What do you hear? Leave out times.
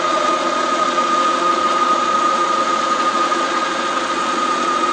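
Stepper motors of a home-built KRMX01 CNC router whining as the gantry jogs across the table.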